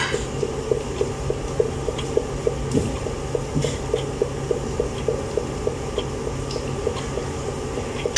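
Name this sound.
dishes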